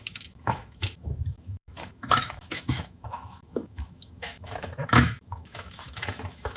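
Irregular small clicks, taps and crunches from hands handling a drum machine's circuit board and its wiring, with flush cutters snipping soldered component leads on the underside of the board.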